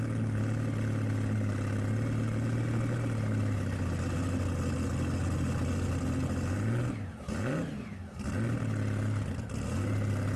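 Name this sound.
race car engine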